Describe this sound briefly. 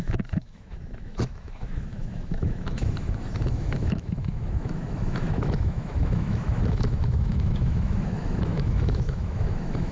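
Wind buffeting a helmet-mounted camera's microphone during a fast full-suspension mountain bike descent on a rough dirt trail, a steady low rumble broken by frequent sharp knocks and rattles of the bike over the ground.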